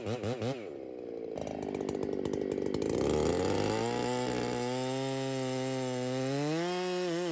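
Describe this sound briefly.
Chainsaw with a 36-inch bar cutting a felling notch into the base of a large cedar. The engine pitch rises and falls as the bar works under load.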